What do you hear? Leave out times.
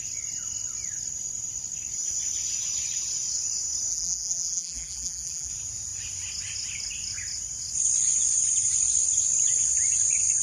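Outdoor rural ambience of insects shrilling in a steady high-pitched drone.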